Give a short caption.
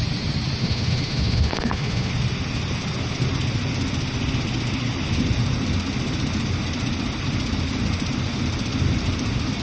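Steady low rumble of an air-conditioner condenser unit running.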